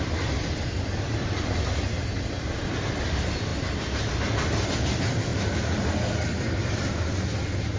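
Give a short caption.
A train rolling past, a steady loud rumble with the wheels clacking over the rails.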